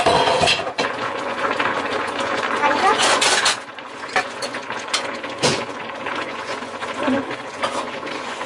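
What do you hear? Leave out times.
A metal spoon clinking and scraping in a pot of simmering tteokbokki as it is stirred, over a steady hiss of bubbling sauce.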